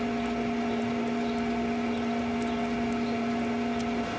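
TV-16 benchtop lathe running steadily with its chuck spinning, giving a constant motor-and-gearbox hum with a few steady tones in it.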